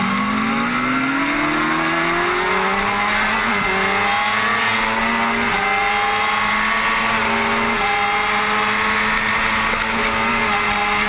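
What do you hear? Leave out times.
Kawasaki ZX-6R 636 inline-four engine at racing speed, heard from on the bike.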